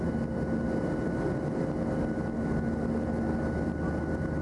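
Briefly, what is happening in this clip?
Cabin noise inside a Boeing 737-900ER in flight, heard from a seat over the wing: the steady, loud roar of its CFM56-7B turbofan engines and the airflow, with a few steady hums running through it.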